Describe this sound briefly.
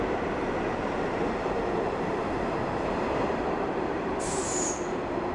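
Vintage St. Louis Car Co. R33 and R36 New York City subway train running through the station without stopping: a steady rumble of wheels on the rails.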